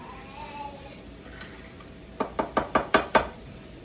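A quick run of about six light knocks within about a second, a little past halfway, against quiet kitchen room tone.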